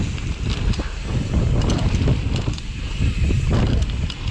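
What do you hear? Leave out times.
Mountain bike ridden fast over a dirt-jump line: wind buffeting the microphone over the tyres rolling on packed dirt and the bike rattling.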